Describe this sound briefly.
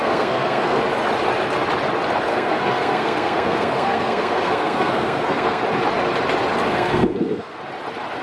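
Small wooden fishing boat's engine running steadily with water rushing along the hull and a rhythmic clatter.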